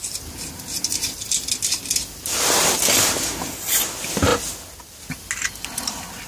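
Light clicks and small metallic scraping as brass SMA antenna adapters are handled and screwed onto an FPV patch antenna, with a brief rustle about halfway through and a soft knock a little after.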